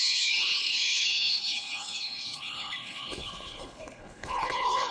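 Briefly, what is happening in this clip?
Newborn baby crying.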